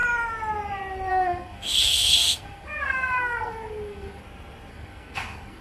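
Cats in a standoff: two long, drawn-out yowls, each sliding down in pitch, with a short, loud hiss between them.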